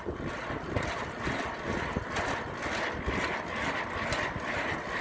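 Semi-trailer landing gear being cranked by hand, the crank and gears clicking round in a steady rhythm, over the truck's diesel engine idling.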